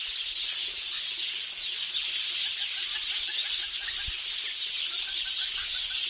Almeidinha, Guarda, Portugal - Evening Birds
Place: Almeidinha, Guarda, Portugal
Recorder: Olympus LS-P4
Situation:Birds chirping loudly on top of a tree in a portuguese village up north.
Recorded without any windshield, using the built-in 3 microphones of the recorder.